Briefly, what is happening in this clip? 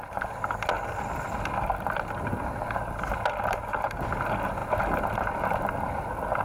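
Mountain bike riding fast down a rough dirt trail: a continuous rattle and rumble of the bike over the ground, with frequent sharp knocks and clicks throughout.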